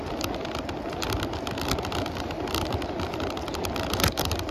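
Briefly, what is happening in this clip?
Bicycle riding on a paved road: steady tyre and wind noise with frequent small clicks and rattles.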